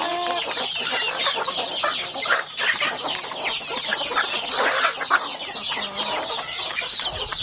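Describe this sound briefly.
Flock of chickens calling continuously: a dense chorus of high, rapid peeping over lower clucks, with a few sharp clicks.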